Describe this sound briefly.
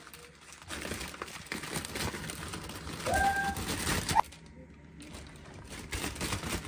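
Irregular rustling and crinkling of close handling noise.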